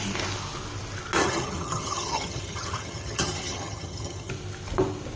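Marinated chicken sizzling in oil in a metal kadai while a spatula stirs it, knocking and scraping against the pan about five times, the sharpest knock about one and a half seconds in.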